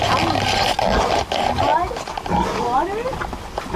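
Piglets squealing and grunting close up: short squeaky calls that rise and fall, coming in a quick run about halfway through.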